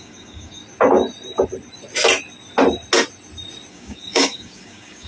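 Kitchen clatter: about seven sharp clicks and knocks, irregularly spaced, from cookware and utensils being handled and set down.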